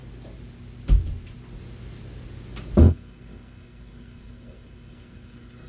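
Two dull thumps on a tabletop about two seconds apart, the second louder, as the drawing paper and reference print are shifted and set down.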